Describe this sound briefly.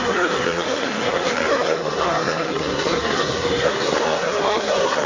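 Four speedway solo bikes racing, their 500 cc single-cylinder methanol engines running hard.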